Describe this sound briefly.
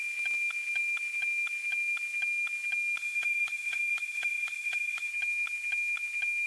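NOAA-19 APT weather-satellite signal, FM-demodulated from 137.1 MHz by an RTL-SDR receiver.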